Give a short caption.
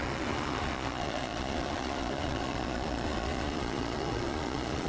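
Small hermetic refrigeration compressor running with a steady hum, started on a makeshift start capacitor and relay kit that stands in for its burned-up start components; it is drawing about 5 amps against a 7-amp maximum running load.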